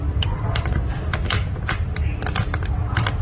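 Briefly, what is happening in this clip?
Wood fire crackling in a wood-burning stove's firebox: sawn wooden boards burning.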